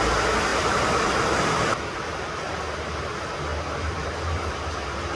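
Steady rain falling as an even hiss. About one and a half seconds in it cuts abruptly to a quieter, duller rain with a low rumble underneath.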